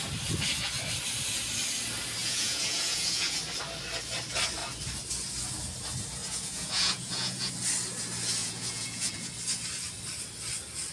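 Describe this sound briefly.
Steady hiss of a high-pressure water spray washing a truck, with scattered knocks and scrubbing.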